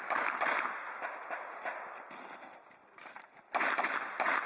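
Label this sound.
revolver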